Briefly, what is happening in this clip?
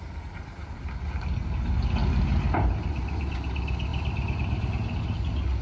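Diesel engine of a decorated heavy truck pulling away and turning onto the road.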